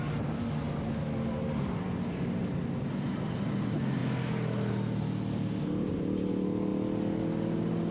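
Honda CB400X motorcycle's parallel-twin engine running under way, with wind rushing past the microphone. The engine note holds steady, drops about halfway through, then climbs slowly near the end.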